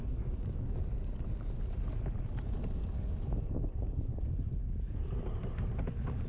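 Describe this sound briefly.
Wind rushing over the microphone of a GoPro riding on a cyclocross bike at race speed, a heavy steady rumble.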